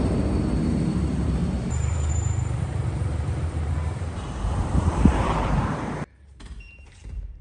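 City street traffic: cars and a bus running past, with one vehicle passing close and louder about five seconds in. The sound then drops off abruptly to a much quieter room with a few small clicks.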